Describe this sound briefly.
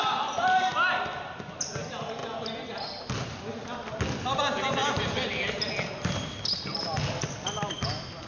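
Basketball dribbled on a hardwood court in a large indoor sports hall, with players' voices calling and shouting on and off throughout.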